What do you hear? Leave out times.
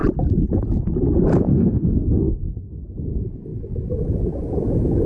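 Muffled rumbling and rushing of water heard from inside a waterproof camera housing as it moves underwater.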